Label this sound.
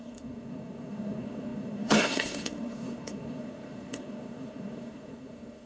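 BB impact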